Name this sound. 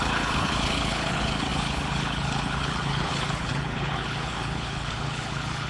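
lawn mower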